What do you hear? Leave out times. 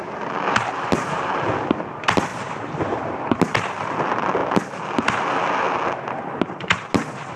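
Aerial fireworks display.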